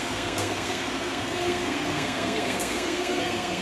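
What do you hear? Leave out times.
Steady machine drone with a constant hum of several tones over a rushing noise.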